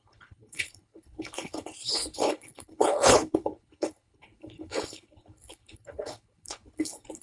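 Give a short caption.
Close-miked eating: fingers squishing and mixing rice with curry gravy, with wet chewing and lip-smacking as handfuls go to the mouth, in irregular sticky clicks and squelches.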